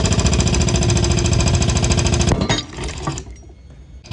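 Air-over-hydraulic pump chattering rapidly as it drives the ram that pulls a glue-in bolt from concrete. About two and a half seconds in there is a sharp crack as the concrete breaks around the bolt. The pump then stops briefly and starts chattering again near the end.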